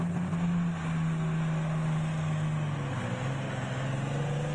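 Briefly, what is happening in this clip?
Pulling tractors' engines running hard under load while dragging a weight-transfer sled, the engine speed rising and falling.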